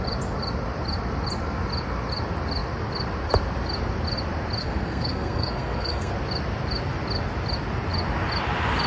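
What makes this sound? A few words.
cricket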